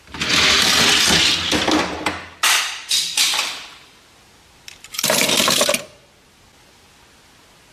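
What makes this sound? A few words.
toy car track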